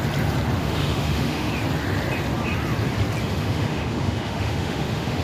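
Wind buffeting the microphone as a low, uneven rumble over steady outdoor background noise, with a few faint high chirps in the first half.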